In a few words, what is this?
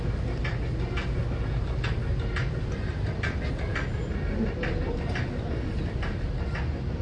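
footsteps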